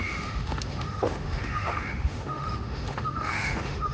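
Crows cawing a few times in the trees, the two clearest calls a little before halfway and near the end, with a few sharp footstep taps on the paved path.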